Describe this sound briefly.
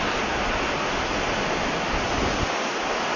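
Sea surf washing onto a rocky shore, mixed with wind buffeting the microphone: a steady rushing noise that shifts abruptly a few times.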